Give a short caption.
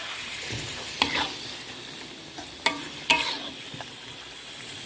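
Spatula stirring jengkol in rendang spice paste in a wok over a steady frying sizzle, with sharp scrapes and knocks of the spatula against the pan.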